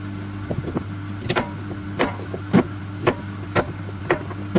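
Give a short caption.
Kitchen knife chopping squash on a cutting board.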